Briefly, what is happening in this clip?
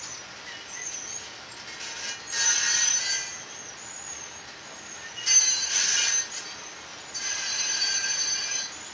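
Herzog ballast hopper cars rolling past, their wheels squealing against the rails in a steady, high, wavering tone.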